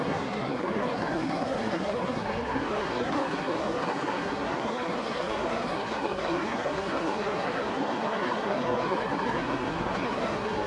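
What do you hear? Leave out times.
CSX freight train's cars rolling past at speed, a loud, continuous steady rumble and clatter of wheels on the rails.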